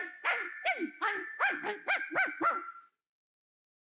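A man imitating a small dog's yapping bark with his voice into a microphone: about eight quick yaps, which stop suddenly about three seconds in.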